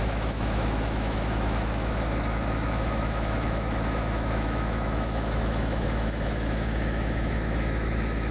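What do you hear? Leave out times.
Fiat 640 tractor's diesel engine running steadily, driving a wheat thresher, with the thresher's machinery running alongside.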